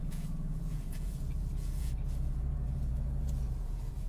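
Car engine idling, heard from inside the cabin: a steady low hum that shifts about a second in, a deeper drone coming up for a few seconds.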